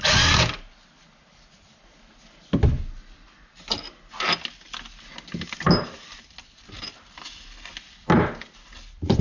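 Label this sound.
power tool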